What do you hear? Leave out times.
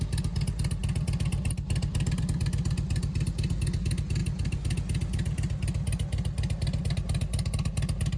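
Harley-Davidson Twin Cam 88 V-twin of a 2003 Road King running at a steady idle through DNA fishtail exhaust pipes, a low, even beat of exhaust pulses.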